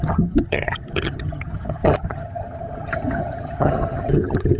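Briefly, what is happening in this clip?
Underwater sound picked up by an action camera held below the surface while snorkelling: muffled water churning and bubbling, with a steady drone throughout.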